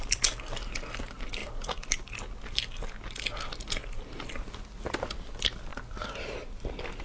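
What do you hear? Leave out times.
Close-miked eating sounds: sea snail shells clicking and tapping as the meat is picked out with a toothpick, mixed with chewing.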